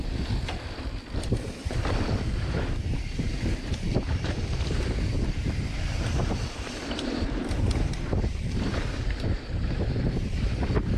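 Wind buffeting a GoPro microphone on a mountain bike riding fast down a dirt jump trail, with knobby tyres rolling over packed dirt and the bike rattling in frequent small knocks. It gets louder about one and a half seconds in as the bike picks up speed.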